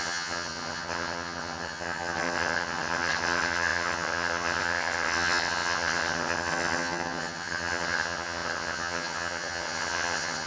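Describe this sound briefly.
Kiteboard riding through choppy surf: water rushing and spraying past the board, with wind buffeting a helmet-mounted camera.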